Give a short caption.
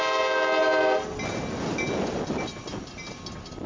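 EMD SW8 diesel switcher sounding its horn in three blasts, the first short and the last the longest, over the locomotive's running and rolling noise.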